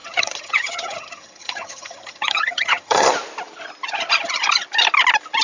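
Firework display recorded and played back six times faster: a dense patter of short chirps and crackles, with one loud burst about three seconds in.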